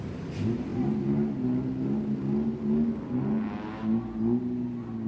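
Busy city street traffic, with motorbike and car engines pulling away and accelerating through an intersection. One engine revs up about four seconds in.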